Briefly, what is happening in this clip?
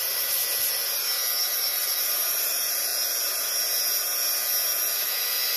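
Handheld craft heat tool running steadily, a constant hiss of blowing hot air as it dries wet watercolour paint on a paper envelope.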